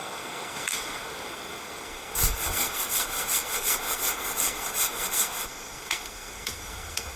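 Curved hand pruning saw cutting through a birch branch: quick rasping strokes about four a second, then a few sharper, louder strokes about twice a second near the end.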